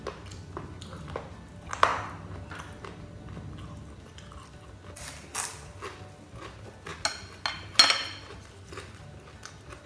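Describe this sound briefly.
Chopsticks and bowls clinking at a meal, with a few sharp crackling crunches of grilled rice paper being broken and eaten.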